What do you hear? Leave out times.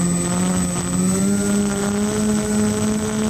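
Two 1000KV brushless electric motors turning 10x6 propellers on a foam RC plane, heard from its onboard camera. They give a steady propeller drone whose pitch steps up and down with throttle.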